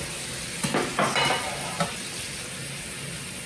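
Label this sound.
frying pan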